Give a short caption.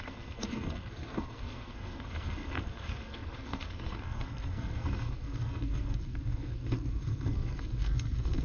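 Mountain bike riding along a dirt singletrack trail. Wind rumbles on the camera microphone and the tyres roll over dirt and small rocks, with scattered clicks and rattles from the bike.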